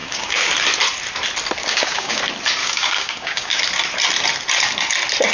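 Barbet puppies tugging and chewing at a muffin package, a continuous dense crinkling and crackling made of many small clicks. Two short pitched squeaks come near the end.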